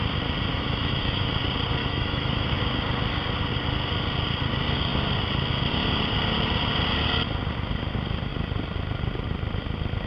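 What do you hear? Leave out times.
Off-road motorcycle engine running at riding speed under a steady rush of wind noise on a helmet-mounted microphone.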